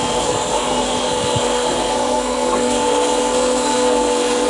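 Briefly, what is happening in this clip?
Beka-mak BMSO 320GLH automatic bandsaw running in auto mode, its blade sawing through a piece of wood with a steady motor whine.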